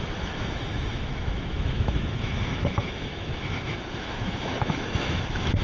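Surf washing and breaking against the jetty's stone blocks, with wind on the microphone. A few small clicks come about two and a half seconds in, and a single sharp knock near the end.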